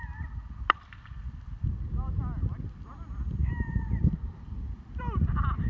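A plastic wiffle ball bat hitting a wiffle ball: one sharp crack about half a second in, over a steady low rumble, with voices calling out afterwards.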